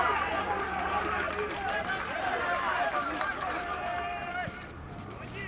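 Several voices shouting and calling over one another: footballers and onlookers at a match, loudest at the start and thinning out about four and a half seconds in.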